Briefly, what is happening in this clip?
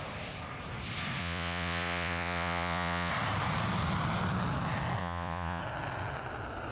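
Jet fighter's afterburning turbojet at full power in a takeoff run.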